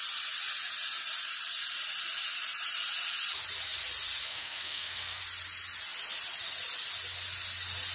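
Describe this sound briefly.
Compressed-air blow gun hissing steadily as it blows metal chips off a lathe-turned hydraulic pump part.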